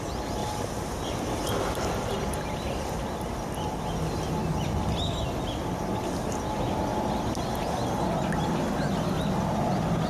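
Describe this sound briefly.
Outdoor riverside ambience: steady background noise with scattered faint, short bird chirps.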